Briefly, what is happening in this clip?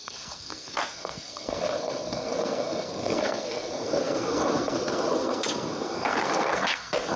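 Stunt scooter's hard wheels rolling over rough asphalt and concrete, with sharp clacks as the deck and wheels land and strike the pavement during tricks.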